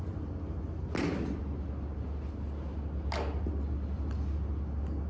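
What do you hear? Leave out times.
Golf iron striking range balls off a hitting mat: sharp cracks, three loud ones and one fainter, the last a quick double. A steady low hum runs underneath.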